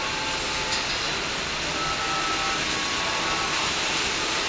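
Steady din of a car assembly plant floor: machinery and line equipment running, with brief faint tones coming and going.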